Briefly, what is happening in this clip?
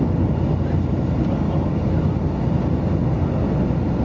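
Steady engine and road rumble heard inside a moving bus.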